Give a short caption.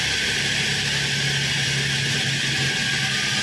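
A steady, even mechanical whir: a loud hiss over a low, level hum.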